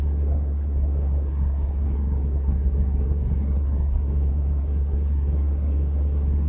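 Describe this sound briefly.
Subaru WRX STI Type S heard from inside its cabin while cruising steadily: a constant low drone from its turbocharged flat-four engine and the road, with faint steady engine tones above it.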